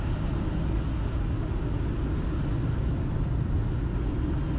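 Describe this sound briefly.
Steady street traffic noise from passing vehicles.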